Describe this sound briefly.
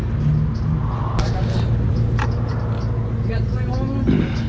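Small metal scrap being handled by hand: scattered clinks and knocks of metal parts, with a few sharper clanks, over a steady low mechanical hum.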